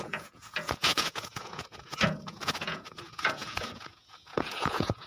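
Irregular rustling with many sharp clicks and knocks: handling noise of the handheld camera being moved around the pump hoses, with hands rubbing near the microphone.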